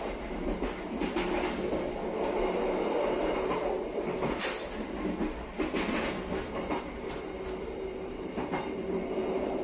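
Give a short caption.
Passenger train running along the track, heard from inside its rear coach: a steady rumble of the wheels on the rails with frequent irregular clicks as they pass over rail joints.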